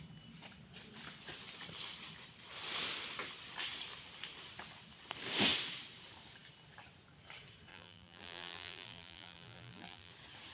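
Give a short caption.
Insects drone steadily at one high pitch throughout.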